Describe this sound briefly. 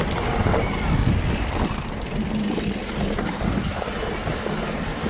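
Mountain bike riding fast over a rough dirt singletrack: tyres rumbling over the ground and the bike rattling over bumps, with wind buffeting the camera microphone.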